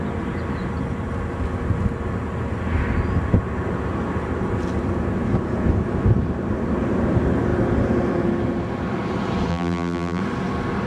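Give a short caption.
Highway traffic.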